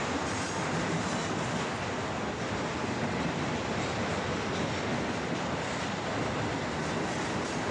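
Double-stack intermodal freight train's container well cars rolling past: a steady, loud noise of steel wheels running on the rails.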